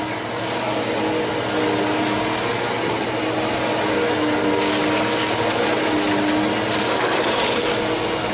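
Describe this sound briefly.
Two upright vacuum cleaners running on carpet, their motors whining steadily, with a few brief bursts of crackling as crumbs and debris are sucked up.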